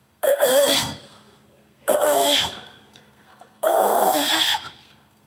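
A woman acting out a baby gagging and retching on food it dislikes, with three loud choking retches about a second and a half apart.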